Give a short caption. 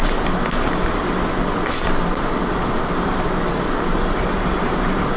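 PenBBS 480 fountain pen nib writing on crinkled Tomoe River paper: faint scratching with scattered light ticks as the nib moves and lifts.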